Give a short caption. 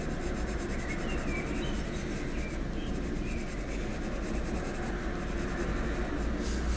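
Faber-Castell Polychromos colored pencil scratching steadily across paper in short shading strokes.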